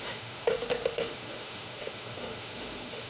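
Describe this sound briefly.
Small metallic clicks and taps of a screwdriver working on a motorcycle headlight's mounting screws.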